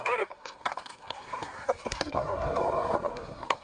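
Skateboard wheels rolling over smooth concrete in a bowl, a steady rumbling that swells about two seconds in, with several sharp knocks and clacks from the board.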